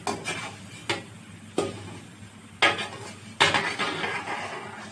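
Besan sev deep-frying in hot oil in a metal kadai, sizzling, with about six sharp knocks spread through it. The sizzling grows louder about three and a half seconds in.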